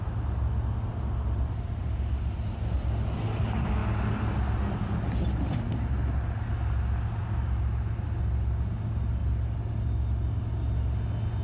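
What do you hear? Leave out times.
Road traffic passing the crossing over a steady low rumble.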